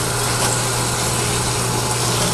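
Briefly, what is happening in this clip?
Bathroom sink tap running steadily, water splashing into the basin, over a low steady hum.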